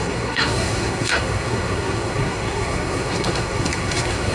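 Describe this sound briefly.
Hands handling a small sheet-metal project box and lifting its cover off: scattered light clicks, rubs and metallic clinks.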